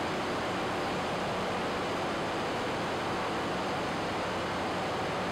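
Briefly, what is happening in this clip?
Loud, steady noise of a container ship's engine room with its machinery running: an even din with faint steady hums under it and no breaks.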